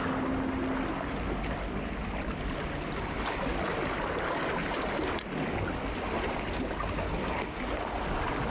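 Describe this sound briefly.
Sea waves washing against the rocks of a breakwater, with wind buffeting the microphone: a steady, dense rush of noise.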